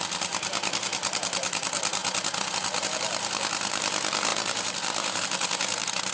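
Top Fuel dragster's supercharged, nitromethane-burning V8 idling at a steady pace, with a rapid, even chatter of firing pulses.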